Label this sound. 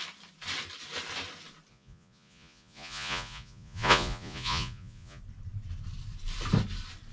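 paper crumpling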